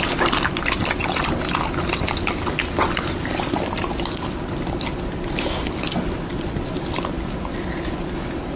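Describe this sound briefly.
Samoyed lapping liquid from a glass with its tongue.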